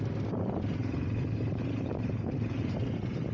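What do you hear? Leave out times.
Quad bike (ATV) engine running steadily close by, with people's voices over it.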